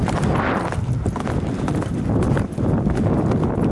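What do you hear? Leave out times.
A mare's hoofbeats on turf at cross-country pace, a fast, steady rhythm picked up by a helmet camera, over a continuous low rush of wind noise.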